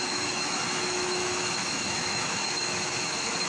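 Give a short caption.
Steady running noise of an HDPE silicon-core pipe extrusion line: a continuous machine hiss with a steady high whine and a fainter low hum, unchanging throughout.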